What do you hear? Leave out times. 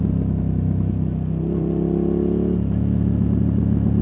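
KTM 1290 Super Adventure S's 1301 cc V-twin engine, fitted with a Wings aftermarket exhaust, running under load through mountain bends.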